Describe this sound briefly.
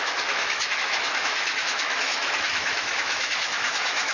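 Steam locomotive working hard upgrade.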